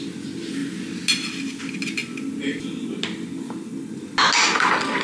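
Metal spoon scooping cocoa powder from a tin, with a few light clinks against the tin. About four seconds in it turns to louder scraping and clinking of the spoon in a ceramic mug.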